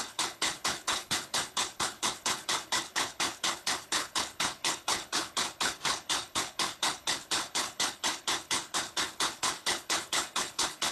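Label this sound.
power hammer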